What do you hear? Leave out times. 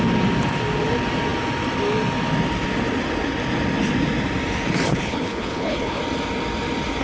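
Steady whooshing rush of the electric blower that keeps an inflatable bounce house inflated.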